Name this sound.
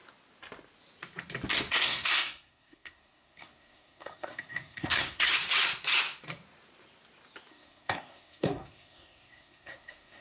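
impact driver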